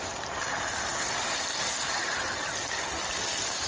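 Starch-coated Japanese freshwater crabs (sawagani) deep-frying in hot oil in a small pan: a steady sizzling hiss with scattered small crackles.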